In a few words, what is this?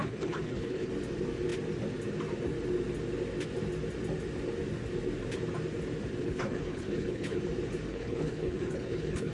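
hum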